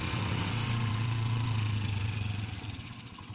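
Motorcycle engine running under wind rush while riding, its note falling slowly as the bike slows. It eases off about two and a half seconds in and fades to a low hum near the end as the bike pulls over.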